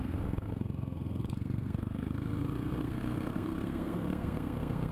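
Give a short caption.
Off-road dirt bike engine running hard on a dirt trail, revving up and down as the throttle is worked.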